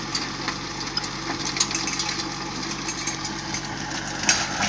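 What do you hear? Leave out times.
Iseki compact tractor's diesel engine running steadily while it drives a rear separation rotary tiller through stony soil.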